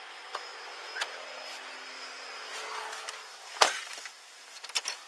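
A car door shutting with a sharp thump about three and a half seconds in, after which the steady outdoor hiss drops away. Rustling and a few light clicks come before it, and a quick cluster of clicks follows about a second later.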